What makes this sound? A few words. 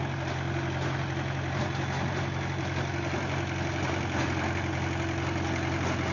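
tractor engine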